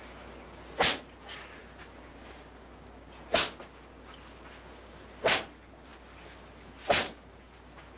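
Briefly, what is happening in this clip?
A schoolmaster's cane striking boys' hands.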